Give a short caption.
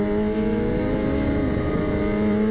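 Suzuki GSX-R 600's inline-four engine under way, heard from the rider's seat: the engine note climbs with the revs and drops sharply at each upshift, several times, with steadier cruising stretches between.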